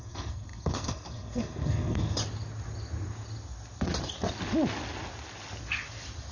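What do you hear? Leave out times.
Fists hitting an Everlast heavy punching bag, a few separate punches landing irregularly.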